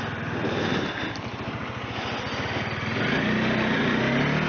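Bajaj Dominar 400's single-cylinder engine running while the motorcycle is under way. Its note swells and rises from about three seconds in as the throttle opens.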